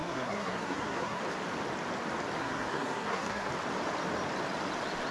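Fast-flowing river current, a steady rush of water.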